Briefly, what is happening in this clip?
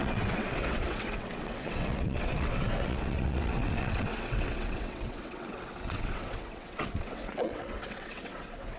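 Mountain bike riding down a rough trail: wind buffeting the microphone and tyres rumbling over rocks and dirt, with scattered sharp knocks and rattles from the bike.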